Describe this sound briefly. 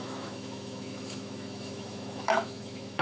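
Steady hum of a small aquarium pump in a sump, over trickling water.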